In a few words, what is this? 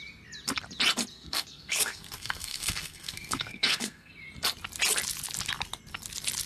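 slime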